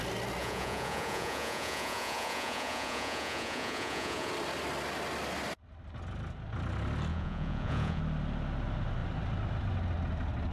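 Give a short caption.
Massey Ferguson 86 combine harvester running, its engine and threshing machinery giving a steady loud noise with high whining tones.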